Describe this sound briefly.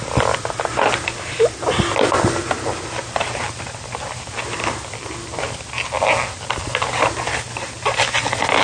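Cardboard and plastic packaging of a Pokémon trading card deck box being torn open and handled.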